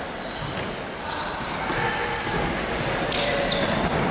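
Basketball game sounds: sneakers squeaking on the court in many short, high chirps, with a ball bouncing.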